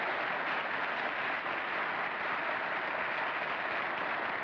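Studio audience applauding, a dense steady clapping.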